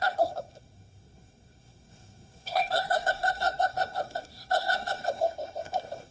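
Talking Elmo plush toy giggling in its high-pitched recorded voice: three runs of quick 'heh-heh-heh' laughter at about ten beats a second. The first run is brief and the other two last about a second and a half each, with pauses between.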